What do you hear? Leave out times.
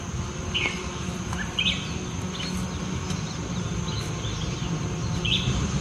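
Outdoor ambience.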